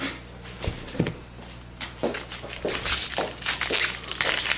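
Foil trading-card pack wrapper crinkling and crackling in the hands as it is handled and opened, busiest in the second half.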